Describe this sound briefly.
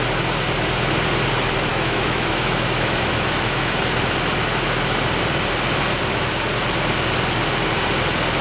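Toyota Supra's 7M-GE 3.0-litre twin-cam inline-six starting up for the first time after an engine rebuild.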